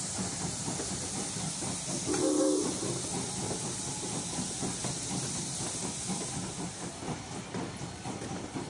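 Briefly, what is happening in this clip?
Steam locomotive hissing steadily over the low rumble of the train.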